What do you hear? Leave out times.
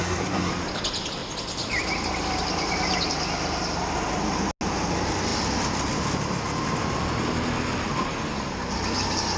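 Go-kart running flat out round an indoor track, heard from on board, its note rising and falling through the corners.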